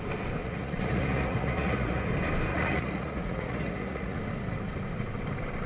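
Several motor scooter engines idling together, a steady low rumble.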